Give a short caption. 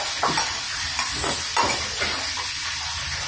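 Hands picking fried rice off a plate set on a tiled floor: faint scrapes and a few light clicks against the plate.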